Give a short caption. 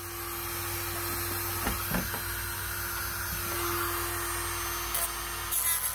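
Dremel rotary tool grinding a small metal tab.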